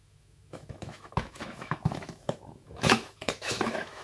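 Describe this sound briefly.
A cardboard phone box and its packaging being opened and handled: a couple of small taps.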